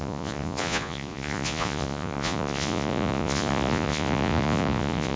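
Waves washing on the shore and wind on the microphone, a steady rush that swells a little in the second half, with scattered sharp clicks and crackles from plastic beach litter being disturbed.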